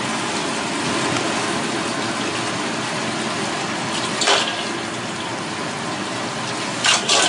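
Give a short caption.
Water poured steadily over raw fish fillets on a cutting board to rinse them.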